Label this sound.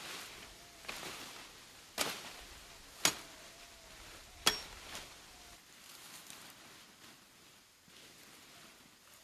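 machete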